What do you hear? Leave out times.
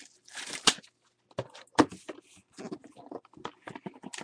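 Plastic shrink-wrap and packaging crinkling and tearing as a sealed trading-card hobby box is cut open with a box cutter, and its packs are pulled out and handled. Irregular crackles and sharp snaps throughout.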